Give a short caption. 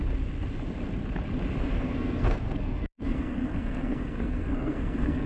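Steady rushing wind on the microphone mixed with tyres rumbling over a dirt road on a fast descent.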